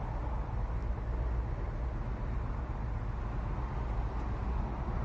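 Steady low rumbling background noise, unchanging, with no distinct events.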